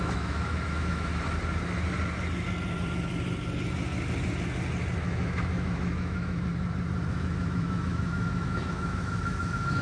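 Car engine running at a steady idle, with a steady high-pitched whine above it that stops near the end.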